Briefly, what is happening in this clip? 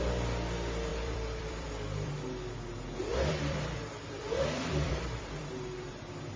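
3D-printed axial-flux brushless DC motor spinning a propeller: a loud rush of pushed air with a steady high whine, its tone slowly falling as the motor winds down.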